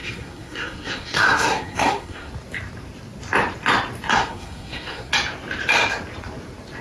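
Sleeping puppies making short squeaks and snuffles in their sleep, several scattered sounds a second or so apart.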